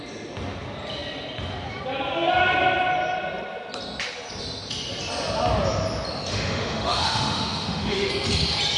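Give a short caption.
Basketball game sounds in a large gym: a basketball bouncing on the court amid shouting voices from players and spectators, all echoing in the hall.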